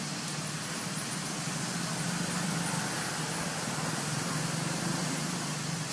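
Steady outdoor background noise with a low hum that grows a little louder midway, and one faint click near the end.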